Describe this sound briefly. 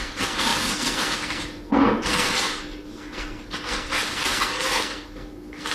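Newspaper rustling, crinkling and tearing in irregular bursts as items wrapped in it are unwrapped.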